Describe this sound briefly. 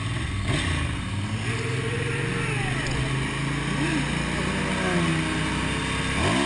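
Motorcycle engine running at low revs.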